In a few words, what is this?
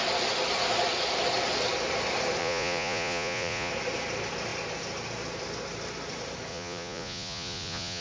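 model steam train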